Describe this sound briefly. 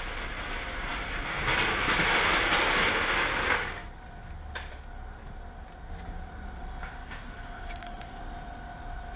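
Workshop noise from a tyre yard.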